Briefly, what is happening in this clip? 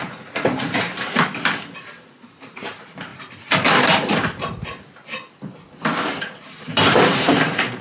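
Makita 18V cordless drill driver running in short bursts to back out casing screws.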